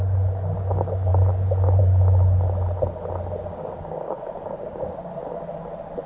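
Underwater sound in a lake: the low steady hum of a distant motorboat engine carried through the water fades away about three and a half seconds in, over faint scattered clicks and crackles.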